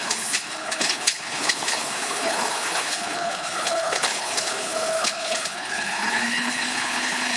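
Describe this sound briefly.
Peterbilt garbage truck with an Amrep automated side-loader arm working a green-waste cart.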